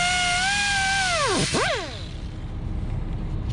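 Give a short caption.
A power wire wheel on a grinder whining at speed.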